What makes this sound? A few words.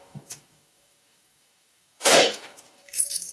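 revolver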